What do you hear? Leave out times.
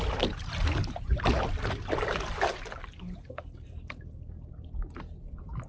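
Wet nylon gill net being hauled into a small boat and picked over by hand, with water dripping and sloshing.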